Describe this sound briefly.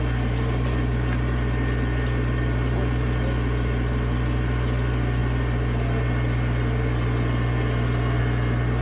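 Compact tractor engine running steadily at constant speed while pulling a disc harrow through soil.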